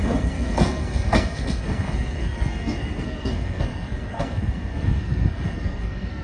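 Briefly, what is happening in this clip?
FS ETR 521 'Rock' double-deck electric multiple unit running past close by. Its wheels and running gear rumble and click over the rails, with thin high wheel squeals now and then.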